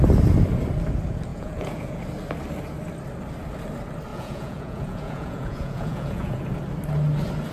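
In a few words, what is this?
skateboard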